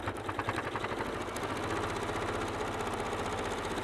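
Elna electric sewing machine stitching fast, top-stitching along a zip. The needle's rapid clatter starts at once, picks up speed over the first second, then runs at a steady fast rate.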